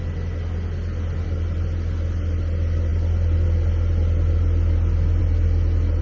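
Stock single-exit exhaust of a 2019–2023 Ford Ranger with the 2.3 L four-cylinder, the engine running steadily: a quiet, even low drone from the tailpipe that grows a little louder a couple of seconds in.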